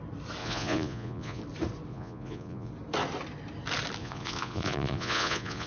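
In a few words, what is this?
plastic bag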